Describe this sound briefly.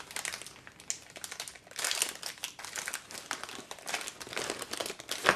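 Cellophane biscuit wrappers and a plastic zipper bag crinkling as biscuits are unwrapped by hand and dropped into the bag, in irregular bursts with short pauses.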